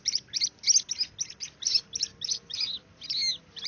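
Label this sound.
bird chick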